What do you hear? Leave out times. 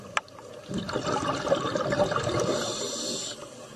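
Scuba diver breathing through a regulator underwater: a short hissing inhale through the demand valve.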